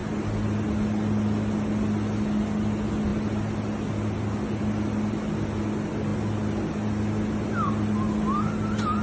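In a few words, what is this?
hum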